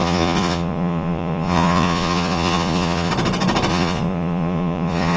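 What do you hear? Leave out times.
Bowl gouge cutting a spinning holly bowl blank on a wood lathe. There are four passes of a fast, even rattle from the tool against the wood, broken by short pauses, over the steady hum of the lathe motor.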